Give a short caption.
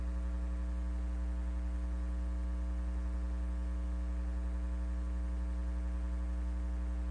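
Steady electrical mains hum with a buzzy edge, a low drone and its overtones holding unchanged throughout.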